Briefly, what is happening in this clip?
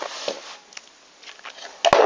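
Light clicks and faint scraping from small objects being handled at close range.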